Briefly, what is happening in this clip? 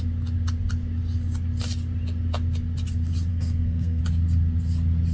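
Small foam ink applicator dabbed and rubbed along the edge of a paper tag: a run of soft, irregular papery scratches and light taps, over a steady low hum.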